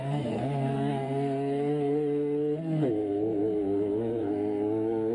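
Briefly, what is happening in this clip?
Kreidler Flory 50 cc two-stroke moped engine running hard under race throttle.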